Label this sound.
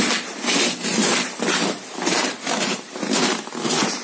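footsteps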